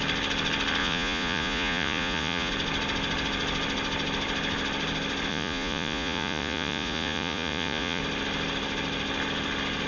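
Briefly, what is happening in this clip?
Steady mechanical hum and whine of the rotors and motors of the aircraft carrying the camera, with a low pulsing throb under it. It holds even throughout, with no rise or fall.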